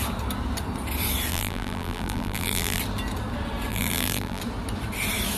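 Vegetable peeler scraping the skin off a cucumber in short repeated strokes, about one a second.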